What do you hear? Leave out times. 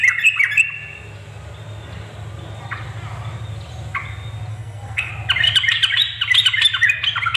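Yellow-vented bulbul (trucuk) chattering in quick bubbling notes.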